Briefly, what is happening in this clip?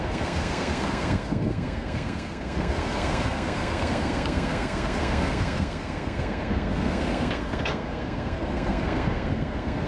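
Freight wagons of a slow mixed freight train rolling by: a steady rumble of steel wheels on the rails with a few sharper clicks.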